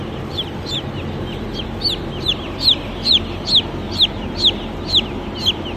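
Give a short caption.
Dense chorus of many young chicks peeping shrilly.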